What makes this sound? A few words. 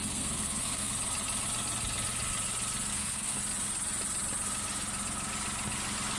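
hum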